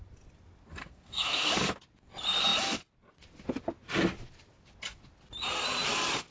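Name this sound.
drill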